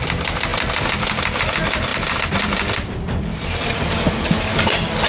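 Airsoft rifles firing on full auto: an even stream of sharp clicking shots at about eight a second that stops about three seconds in. A few more shots follow near the end.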